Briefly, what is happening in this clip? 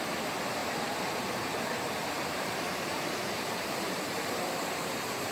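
Indoor fountain's water jets splashing back down into its pool: a steady rush of falling water.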